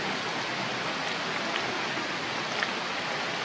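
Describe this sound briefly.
Steady rain falling on forest foliage: an even hiss dotted with small drop ticks.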